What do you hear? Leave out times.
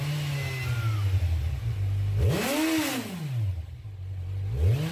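Kawasaki Ninja 1000SX's inline-four engine through its stock exhaust, idling with about seven throttle blips that rise and fall back to idle.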